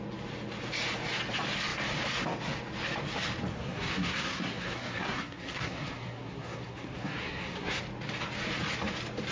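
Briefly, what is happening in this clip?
Cardboard box and foam packing being handled while a flat-pack dresser is unpacked: rustling, scraping and scattered knocks of panels against the box. A low steady hum runs underneath.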